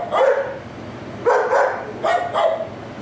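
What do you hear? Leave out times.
Puppies yipping and barking.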